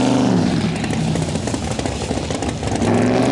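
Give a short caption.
Drag-race car engines.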